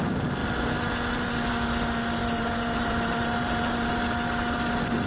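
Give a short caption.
Bixler foam RC plane's electric motor and pusher propeller humming steadily in flight, heard through the onboard camera.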